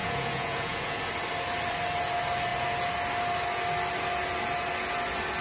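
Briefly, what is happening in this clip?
Multi-blade sawmill saw running steadily as it saws lengthwise through a large squared timber: a continuous machine whine over dense cutting noise, even throughout.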